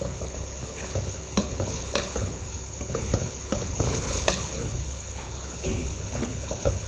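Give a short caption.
Diced potatoes and chicken frying in oil in a metal pot with a steady sizzle, while a wooden spatula stirs and scrapes through them, clicking against the pot now and then.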